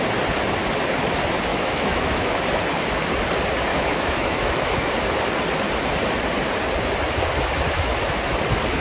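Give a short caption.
Shallow river rapids running over rocks: a steady, even rush of water.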